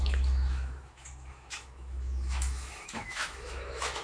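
A man quietly chewing a mouthful of pasta, with a few faint short clicks, over a low steady hum that drops out now and then.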